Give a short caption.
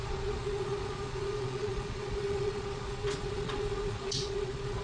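Steady hum of a CNC vertical machining centre sitting at rest with its pumps and fans running, holding one constant tone over a low rumble.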